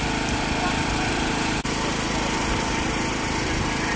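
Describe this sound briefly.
A small engine running steadily.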